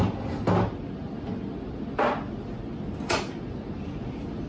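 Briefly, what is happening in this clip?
A plastic blender pitcher and small drinking glasses being set down and shifted on a wooden countertop.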